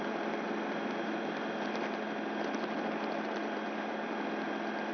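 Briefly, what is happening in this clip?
Honda ST1100 V4 engine running steadily at low riding speed, with a steady whine over wind and road noise.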